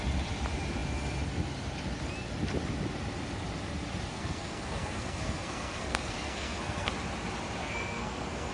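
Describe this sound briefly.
Road traffic.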